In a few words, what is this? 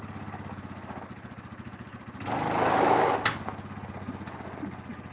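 ATV engine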